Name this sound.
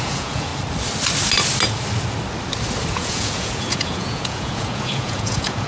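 hand tool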